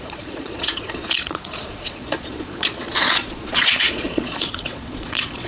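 Close-up eating sounds of a person chewing avocado and sushi: quiet chewing with about ten short, wet mouth clicks and smacks scattered through it.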